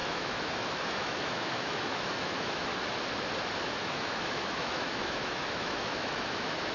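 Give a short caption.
Fast-flowing water rushing steadily, an even, unchanging wash of noise with no breaks.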